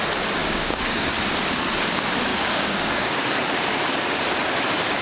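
Fast-flowing mountain stream rushing, a loud, steady wash of water.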